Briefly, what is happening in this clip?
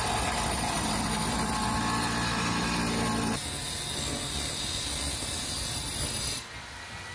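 Electric angle grinder cutting white ceramic tile: a steady, high-pitched grinding.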